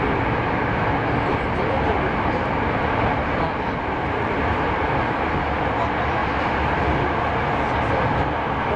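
Steady running noise of a Yokohama Municipal Subway 3000S train heard from inside the car as it travels through the tunnel.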